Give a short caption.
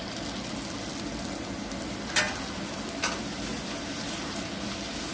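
Pani puri dough rounds deep-frying in hot oil in a wok, a steady sizzle.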